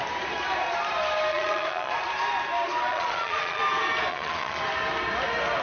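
Live sound of a basketball game in a gymnasium: many overlapping voices of players and spectators calling out, with players' shoes running on the hardwood court.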